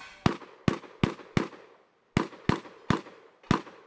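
A brief shot-timer beep, then a shotgun fired eight times: four shots in quick succession, a short pause, then four more, each with a short echo.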